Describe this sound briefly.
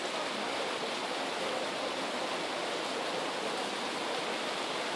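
Heavy rain pouring steadily onto a wet street, a dense, even hiss of downpour.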